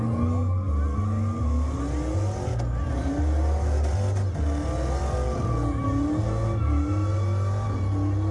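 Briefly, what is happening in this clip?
Pickup truck doing a burnout and donuts.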